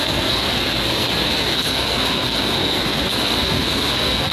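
Heavy thunderstorm downpour: a steady hiss of rain, with a few brief sharp ticks of drops striking close by.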